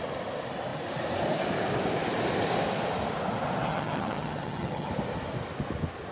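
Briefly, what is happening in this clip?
Small waves breaking and washing up a sandy beach.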